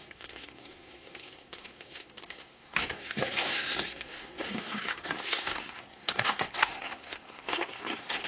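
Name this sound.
key fobs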